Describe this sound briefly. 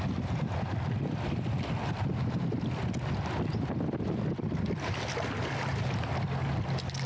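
Strong wind buffeting the microphone, a steady low rumbling noise throughout.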